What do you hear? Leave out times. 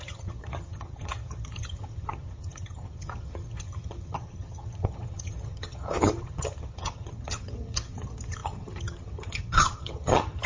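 A person eating rice and fish curry with his hand and chewing it close to the microphone: wet chewing and crunching with many sharp, irregular mouth clicks.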